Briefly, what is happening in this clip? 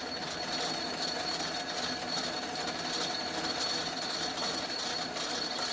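Atlas metal lathe running steadily with the half nut engaged, the carriage power-feeding a boring bar into a steel bore on a light first pass of a 12 threads-per-inch internal thread. The machine noise holds even throughout, with a steady high whine over it.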